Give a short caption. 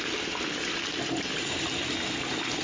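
Wok of scallion, ginger and bean paste sizzling steadily over low heat as light soy sauce is poured in from a bottle, with a couple of faint clicks.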